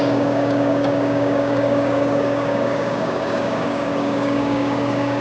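American Turnmaster ATV-618-TR toolroom lathe running steadily on its inverter-driven variable-speed drive at about 470 spindle rpm: an even hum with a few steady tones. A brief click sounds just after the start.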